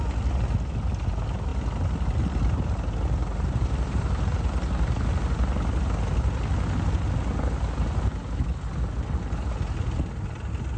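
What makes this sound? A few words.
aircraft engine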